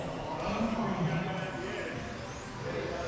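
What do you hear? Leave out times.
Electric 1/10-scale RC touring cars with 21.5-turn brushless motors racing on a carpet track: repeated high motor whines that rise in pitch as the cars accelerate.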